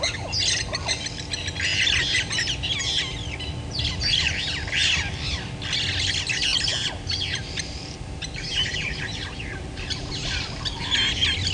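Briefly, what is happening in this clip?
A chorus of wild bushveld birds chirping and calling, overlapping throughout.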